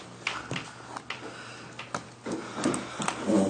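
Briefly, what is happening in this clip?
Room noise in a classroom.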